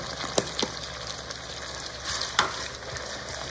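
Sliced onions and diced bell peppers sizzling in oil in an enamelled cast-iron pot, stirred with a silicone spatula that knocks and scrapes against the pot a few times.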